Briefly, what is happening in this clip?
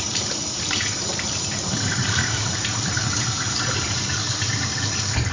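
Kitchen faucet running.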